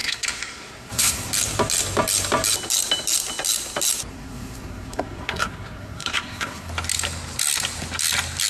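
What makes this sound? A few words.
ratchet wrench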